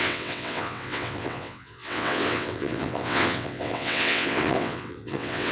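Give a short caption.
Hands mixing chopped raw mango, gunda berries and coleus root (garmar) with salt and turmeric in a large metal pot: the pieces rustle and clatter against the pot's sides. The mixing comes in three stretches.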